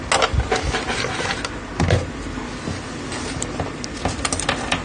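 Scattered light clicks and taps of multimeter probes touching test points on a laptop motherboard, with one louder knock about two seconds in and a quick run of clicks near the end.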